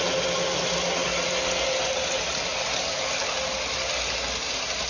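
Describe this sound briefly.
G scale model train running on a garden track, a steady mechanical running sound.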